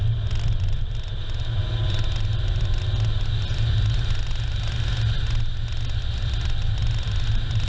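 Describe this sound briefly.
Car driving steadily along an asphalt road: tyre and wind noise heard as a steady, heavy low noise with a fainter hiss above it, the wind buffeting a camera mounted low on the outside of the vehicle.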